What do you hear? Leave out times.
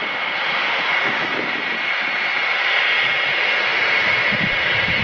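Boeing E-3A AWACS's four TF33 turbofan engines at taxi power: a steady high whine over a low, uneven rumble.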